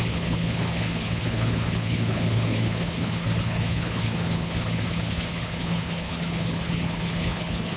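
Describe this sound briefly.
Steady low hum of a running machine, holding an unchanging low drone over a background hiss.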